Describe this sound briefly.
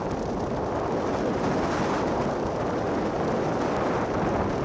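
Airflow rushing over a helmet-mounted camera's microphone during a descent under an open parachute canopy, a steady rushing hiss.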